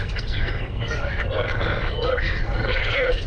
Moorlinse, Kleine Wiltbergstraße, Berlin Buch - evening chorus of water birds and frogs
frogs and birds at Moorlinse pond, Berlin Buch, remarkable call of a Red-necked grebe (Podiceps grisegena, Rothalstaucher) at 3:45, furtherEurasian reed warbler (Acrocephalus scirpaceus Teichrohrsänger) and Great reed warbler(Acrocephalus arundinaceus, Drosselrohrsänger), among others
What sounds like fading is me moving the Telinga dish left and right here and there.
(SD702, Telinga Pro8MK2)
Berlin, Germany, 8 May